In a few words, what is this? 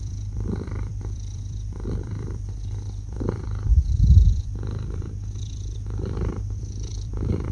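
cat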